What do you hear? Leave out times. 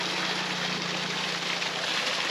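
Irrigation pump outlet pouring a strong stream of water into a concrete tank: a loud, steady rushing splash.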